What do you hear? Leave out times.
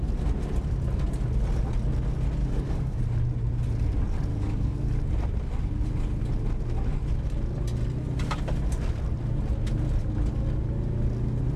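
A car's engine heard from inside the cabin while driving on a dirt track, its revs rising and falling as the driver accelerates and backs off.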